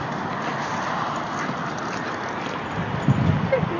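Vizsla puppy moving through low shrubs on a leash: rustling and scattered light clicks over a steady background hiss, with a short low sound about three seconds in.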